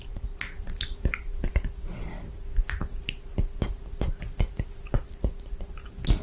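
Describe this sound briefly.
Close-miked mouth sounds from inaudible ASMR whispering: many irregular wet clicks and lip smacks in quick succession.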